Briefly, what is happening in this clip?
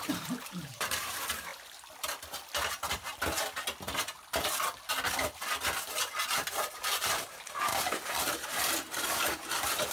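A steel shovel digging into wet gravel and mud in shallow muddy water: repeated gritty scrapes and strikes of the blade on stones, with splashing and trickling water.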